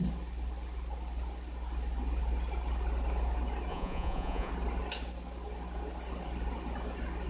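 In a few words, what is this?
room tone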